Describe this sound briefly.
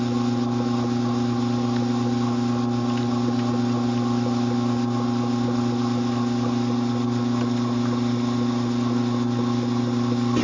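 Strauch Mad Batt'r electric drum carder running at a steady speed: a constant motor hum with its drums turning as dog hair is fed in.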